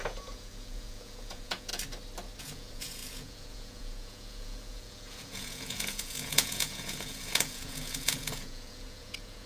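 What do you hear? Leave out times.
Stick arc welding.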